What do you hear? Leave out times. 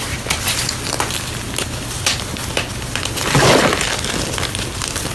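Blocks of gym chalk (magnesium carbonate) being crushed and crumbled by hand over a bed of broken chalk pieces: dry, gritty crunching and crackling, with several louder crunches as pieces give way.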